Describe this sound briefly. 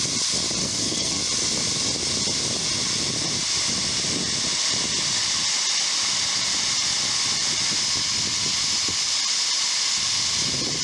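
Steady hiss of steam escaping from the coal-fired 1.5-inch scale 4-8-4 live steam locomotive, with an uneven low rumble beneath it.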